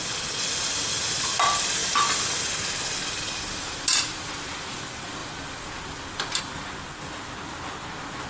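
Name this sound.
frying oil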